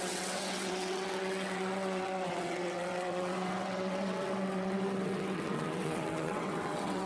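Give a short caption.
Four-cylinder Pony Stock race car engines running at steady, moderate revs, several engine notes overlapping and slowly rising and falling in pitch.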